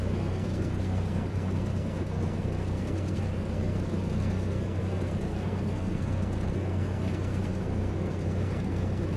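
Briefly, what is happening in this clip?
Excursion boat's engine running steadily underway: an even low drone, with a rushing hiss above it.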